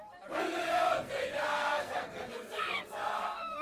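A large group of men chanting and shouting together, the chant breaking in loudly about half a second in, with a high sliding whoop from one voice near the end.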